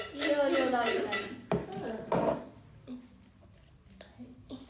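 Draw items rattling and clattering inside a shaken metal bucket, with two sharp knocks about two seconds in, then only a few light clicks.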